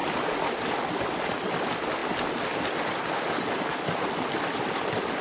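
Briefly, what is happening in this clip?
Small forest stream running over rocks and a short cascade: a steady, even rush of water.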